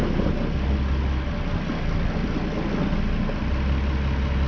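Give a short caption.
Massey Ferguson 399 tractor's six-cylinder diesel engine running loud and close as the tractor drives past.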